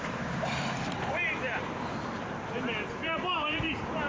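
A single sharp crack of a softball bat hitting the ball right at the start, followed by voices calling out in the distance.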